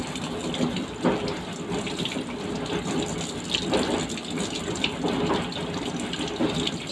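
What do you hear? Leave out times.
Kitchen tap running steadily into a stainless steel sink, the stream splashing over a raw fish held beneath it, with scattered short scraping and knocking sounds as the fish's cavity is scrubbed with a toothbrush.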